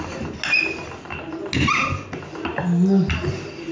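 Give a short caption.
Wooden rolling pin rolling out pierogi dough on a floured tabletop, with a few sharp knocks and clinks as it bumps the table and the dishes beside it.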